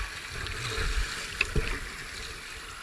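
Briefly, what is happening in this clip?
Fast river water rushing and hissing around a kayak hull as it runs a gravel rapid, fading as the river flattens into slow water.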